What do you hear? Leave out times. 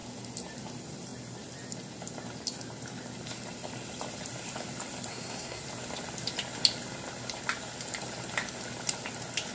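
Panko-breaded butterfly shrimp deep-frying in hot oil in a saucepan.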